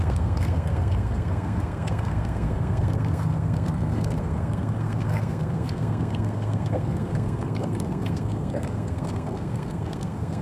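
Three-week-old Vizsla puppies lapping and smacking at soft puppy mush in a metal pan, many small wet clicks, over a steady low rumble.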